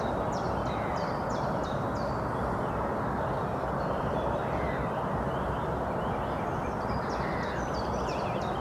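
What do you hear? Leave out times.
Small birds chirping and singing in bursts of quick high notes, over a steady even background rush.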